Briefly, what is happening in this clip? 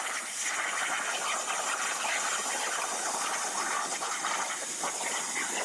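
Plasma cutter torch cutting steel over a water table: a loud, steady hiss.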